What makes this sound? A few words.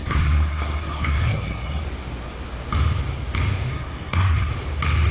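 basketball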